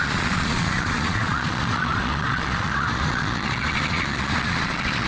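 Wind buffeting the microphone outdoors as a steady low rumble, with faint short animal calls repeating every fraction of a second and a brief rapid trill about three and a half seconds in.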